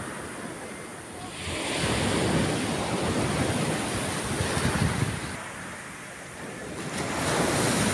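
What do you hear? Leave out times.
Sea waves breaking and washing up a pebble beach, swelling and easing in three surges.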